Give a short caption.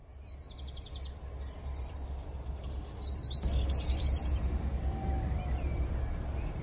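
Outdoor ambience fading in.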